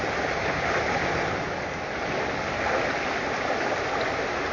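Fast river current rushing steadily, a continuous even roar of moving water.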